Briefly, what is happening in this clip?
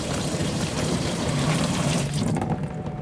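Water from the live well pump's fill pipe pouring in a steady stream and splashing onto the floor of the empty plastic live well tank as it begins to fill.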